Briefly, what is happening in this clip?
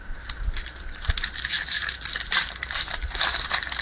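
Baseball trading cards being handled and shuffled.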